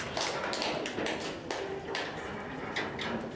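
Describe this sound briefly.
Pool cue striking the cue ball and pool balls clicking against one another and the cushions: a run of sharp, irregular clicks and knocks.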